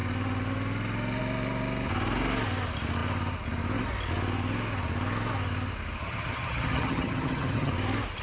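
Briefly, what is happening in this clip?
Yamaha Ténéré 700's parallel-twin motorcycle engine running under load while riding off-road, its pitch rising and falling with the throttle.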